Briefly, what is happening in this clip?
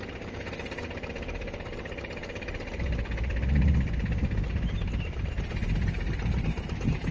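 Wind buffeting the microphone on an open hilltop: a low, uneven rumble that swells and eases in gusts.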